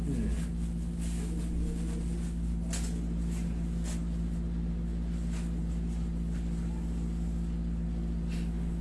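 Steady low hum of a running wall-mounted air conditioner, with a few faint soft rustles and clicks from hands massaging a wrist through a tissue.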